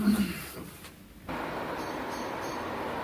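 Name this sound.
street ambience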